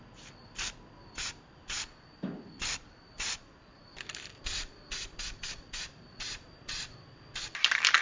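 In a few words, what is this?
spray can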